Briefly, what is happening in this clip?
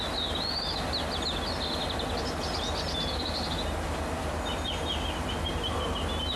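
Birds chirping and singing throughout.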